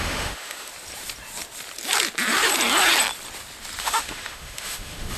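A tent's zipper being pulled in long rasping strokes, the longest about two seconds in, after a second of wind rumbling on the microphone.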